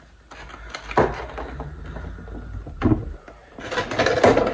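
Clear plastic packaging insert being worked out of a cardboard collectible-figure box: a couple of sharp plastic clicks, then nearly a second of crinkling plastic ending in a loud crack near the end.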